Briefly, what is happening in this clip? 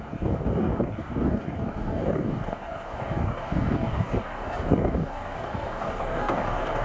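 Caterpillar 3406 diesel engine of a dump truck running steadily while the dump bed is lowered.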